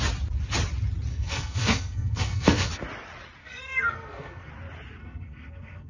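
A run of sharp knocks, two or three a second, over a low rumble. They stop suddenly, and about a second later a domestic cat gives a single meow that falls in pitch. Faint light clicks follow.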